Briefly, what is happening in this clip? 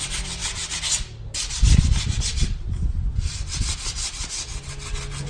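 Dry sandpaper rubbed by hand over a plastic bumper trim piece in quick, even back-and-forth strokes, stopping briefly a few times: the plastic being scuffed smooth as preparation for primer.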